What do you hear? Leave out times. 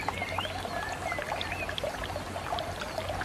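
Small hang-on-back aquarium filter running, its waterfall outflow spilling onto the tank's surface: a steady trickle and splash with quick little gurgles and drips.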